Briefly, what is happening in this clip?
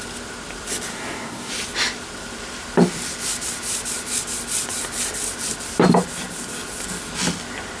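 Microfibre cloth rubbing oil into a wooden hatchet handle in soft, repeated wiping strokes.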